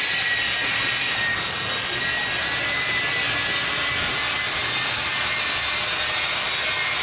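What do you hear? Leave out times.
Electric rotary car polisher running steadily with a high, slightly wavering motor whine.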